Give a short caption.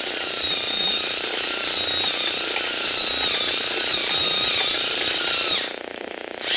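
Small electric motor in a Tamiya four-speed crank gearbox whining as it drives a Lego Technic eight-legged walking robot, with the plastic gears and legs clicking as it walks on a wooden floor.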